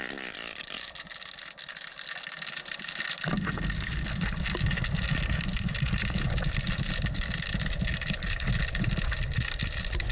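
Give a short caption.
Underwater sound on a diver's action camera.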